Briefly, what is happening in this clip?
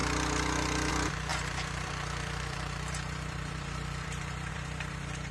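Earthquake Victory rear-tine tiller's Kohler 196 cc single-cylinder engine running steadily under load as its tines dig through grassy clay-and-sand soil.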